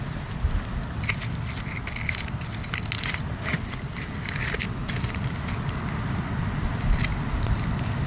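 Irregular crackling and crunching of dry leaves and stalks, in short sharp clicks that come thickest between about a half and four and a half seconds in.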